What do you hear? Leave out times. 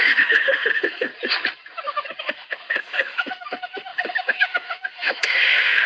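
Meerkat pups calling without pause, a dense run of short, quick, chirping calls: the begging and contact calls by which pups tell the group 'feed me' and 'I'm here'. The calls are heard through a camera recording played back over a video call.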